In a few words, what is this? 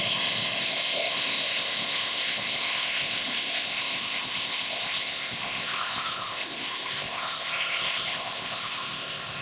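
frying food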